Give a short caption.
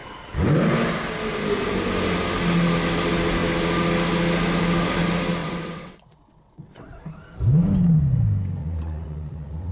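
Supercar engines starting one after another: a Lamborghini's engine fires with a sharp flare and settles into a steady high idle, and after a short cut another engine fires and settles.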